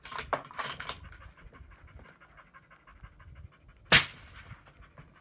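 One suppressed rifle shot about three and a half seconds in, a sharp single crack: a 6.5 Creedmoor fired through a 9-inch Thunder Beast Ultra suppressor, heard at the shooter's ear, where it meters about 127 dB. A few short clicks come near the start.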